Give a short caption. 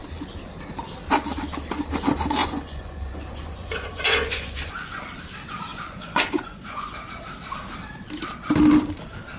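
Thin plastic drink bottles being handled and pierced with a metal rod: scattered sharp crackles, clicks and taps of the plastic against the rod and the board.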